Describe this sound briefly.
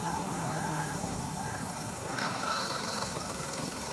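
Road traffic: a steady hum of passing cars and tyres.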